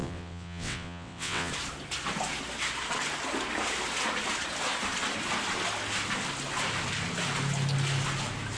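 Water splashing and sloshing, an irregular, busy patter that grows louder about a second in.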